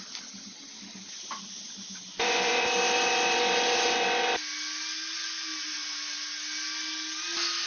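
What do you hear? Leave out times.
Compressed-air paint spray gun hissing in a series of bursts as motorcycle engine parts are spray-painted.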